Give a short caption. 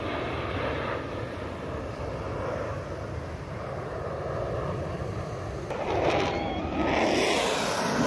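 Military jet engines running overhead, a steady loud rush.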